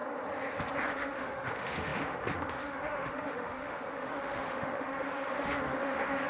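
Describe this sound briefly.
A mass of honey bees flying and buzzing in a steady, dense, loud hum around hives being worked for the honey harvest, with a few light knocks here and there.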